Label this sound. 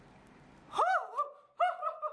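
3D pen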